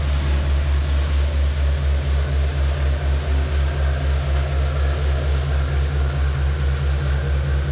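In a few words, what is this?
boat engine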